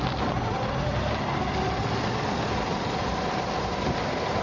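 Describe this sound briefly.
Motor and gears of a radio-controlled car whining as it drives over gravel, the pitch rising and falling as it speeds up and slows down.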